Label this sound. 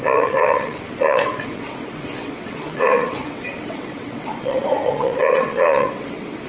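animal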